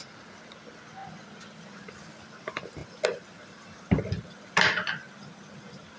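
A few scattered clinks and knocks of kitchen utensils against a metal frying pan, with a short, louder rattle about five seconds in.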